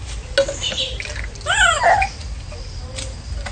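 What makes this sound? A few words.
monkey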